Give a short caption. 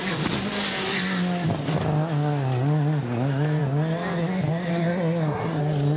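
Rally cars driven flat out past the microphone one after another, their engines revving up and dropping back again and again through gear changes and lifts, with tyres skidding and squealing on the dusty stage road.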